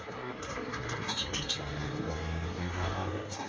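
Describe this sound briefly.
A passing motor vehicle.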